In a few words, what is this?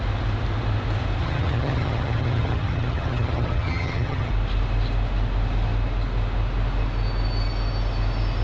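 diesel locomotive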